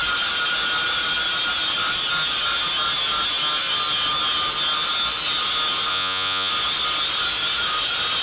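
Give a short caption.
Handheld angle grinder running steadily with its disc pressed against the rusty steel of a machete blade, grinding it down to bare steel.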